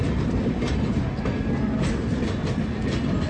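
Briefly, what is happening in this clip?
Sleeper coaches of an Indian Railways express train rolling past close by: a steady heavy rumble of wheels on rail.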